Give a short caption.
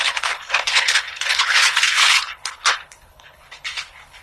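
Hands rubbing and smoothing a sheet of paper pressed onto a gel printing plate, a dry paper rustle and scrape.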